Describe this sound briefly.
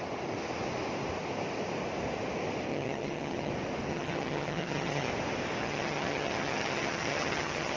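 Sea surf washing steadily onto a flat sandy beach, swelling and easing slowly.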